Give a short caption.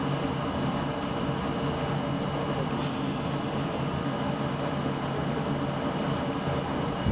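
Subway car running slowly into a terminal station and coming to a stop, heard from the front cab: a steady hum of motors and ventilation.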